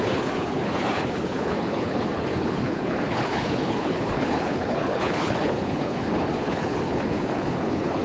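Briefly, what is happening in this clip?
Rushing water of a rocky mountain trout stream, a steady close rush of riffles and whitewater pouring over stones.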